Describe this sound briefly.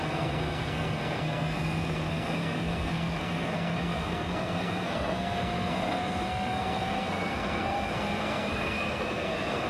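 F-35A's F135 turbofan running on the ground at idle.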